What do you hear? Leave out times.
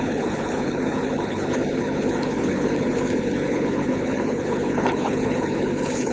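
JCB backhoe loader's diesel engine running steadily while its rear bucket digs stony soil and swings to load it, with scattered short knocks and scrapes of the bucket against earth and stones.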